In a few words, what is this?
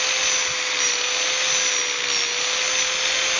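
angle grinder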